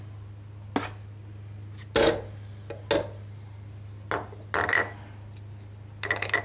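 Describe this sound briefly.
Hard plastic parts and a ceramic mug being handled on a Dolce Gusto capsule coffee machine: a string of sharp, irregular clicks and knocks, a few of them ringing briefly like a mug clinking.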